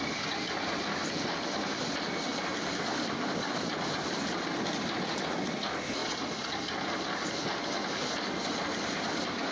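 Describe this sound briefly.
Diesel engine of heavy earthmoving machinery running steadily, a dense, even noise without breaks or pauses.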